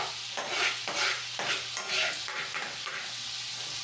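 Wine and clam-juice sauce sizzling steadily in a sauté pan as it reduces, with several sharp clicks and scrapes of a metal spoon and fork as mushrooms and shallots are lifted out of the pan.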